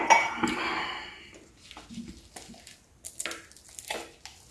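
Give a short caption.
A whole roasted chicken being torn apart by hand: crisp skin crackling and meat ripping in short bursts.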